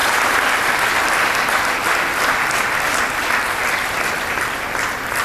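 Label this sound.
applause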